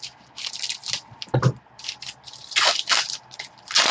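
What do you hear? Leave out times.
Foil trading-card pack wrappers crinkling and tearing as packs are opened and the cards handled: a long run of sharp, irregular crackles and rustles, over a faint steady hum.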